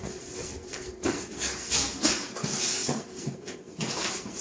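Several short hissing bursts from an aerosol can of non-stick cooking spray, with light knocks and scuffles between them.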